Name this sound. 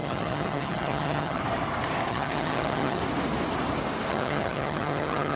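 roller coaster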